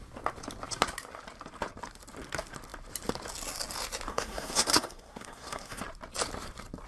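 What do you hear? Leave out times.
Crinkling and rustling of a cardboard box and its packing as hands rummage through it, with irregular small clicks and scrapes.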